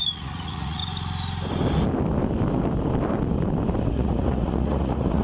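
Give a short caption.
Motor scooter on the move: a steady engine hum.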